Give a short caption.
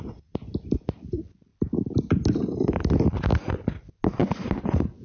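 Two springbok rams sparring: repeated sharp clacks of clashing horns and scuffling hooves in dry dust, over irregular low rumbling.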